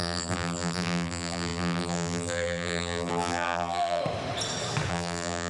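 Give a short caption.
Basketball game in a gymnasium: a ball bouncing on the hardwood court, with players and spectators talking and calling out throughout, echoing in the hall.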